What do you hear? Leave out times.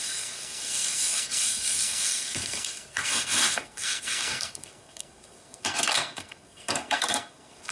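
Hands rubbing and smoothing a glued sheet of patterned paper down onto cardstock. The rubbing comes in two longer stretches, with scattered short taps and paper handling in between.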